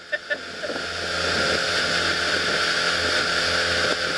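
Pontoon boat's motor running at full throttle under a steady rush of wind and water noise, which swells over the first second and then holds.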